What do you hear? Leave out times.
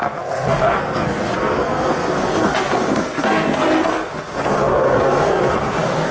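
Skateboard tricks on concrete: urethane wheels rolling with a steady rumble, broken by sharp wooden clacks of tail pops and board landings, and scraping as the board slides on a rail and ledge. The rolling fades briefly a few times between clips.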